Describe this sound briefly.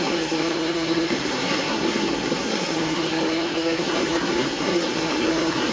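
John Deere 510D backhoe loader's turbocharged diesel engine running steadily at a constant speed while the front loader bucket is tipped to dump fill.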